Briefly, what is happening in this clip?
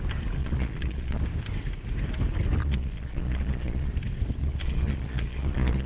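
Wind buffeting the microphone of a camera on a mountain bike ridden at speed, a steady low rumble, with scattered clicks and rattles from the bike and tyres on rough trail.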